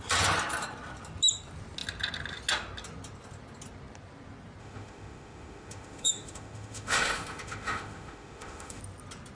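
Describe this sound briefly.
A wire birdcage rattles and scrapes in irregular bursts while a rosy-faced lovebird clambers about its bars.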